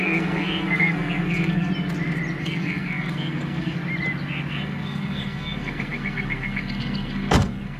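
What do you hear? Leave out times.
Birds chirping and trilling over a steady low hum.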